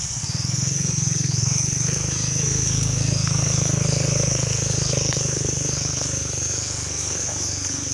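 Chorus of buzzing insects, a steady high drone that swells and dips in an even rhythm a little more than once a second, over a steady low hum.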